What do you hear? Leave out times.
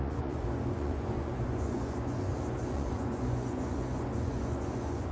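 Spray-booth ventilation running with a steady low hum, and a gravity-feed spray gun hissing as it sprays clear coat.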